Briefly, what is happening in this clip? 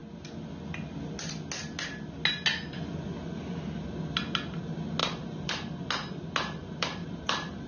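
Hand hammer striking hot coil-spring steel on an anvil while forging a knife blade.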